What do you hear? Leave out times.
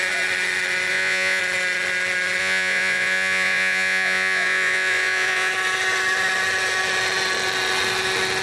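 Large radio-controlled hybrid helicopter in flight, its O.S. 50 Hyper two-stroke glow engine giving a steady high buzz along with the rotor whir. The pitch swells and dips several times as the helicopter moves about.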